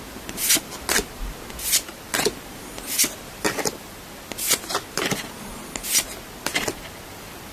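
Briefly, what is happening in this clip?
Magic.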